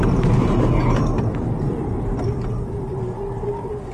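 Road and engine noise inside a car's cabin, fading steadily as the car brakes hard from highway speed. A steady tone joins in during the second half.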